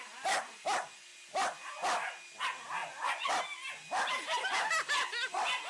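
Dog barking and yipping in play, a quick run of sharp barks that come thicker from about three and a half seconds in.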